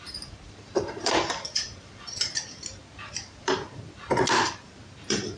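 Scissors snipping cloth strips to length: about half a dozen short, sharp cuts at irregular intervals, the loudest about three-quarters of the way through.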